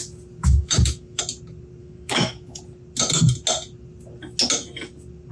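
Metal lathe tailstock being worked by hand: an irregular string of sharp metal clicks and clacks from the quill handwheel and clamp lever, with two brief hisses, one near the start and one near the end, over a faint steady hum.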